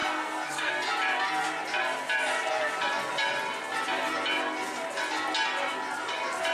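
Bells ringing in a continuous, rapid peal, with many strokes overlapping and ringing on into each other.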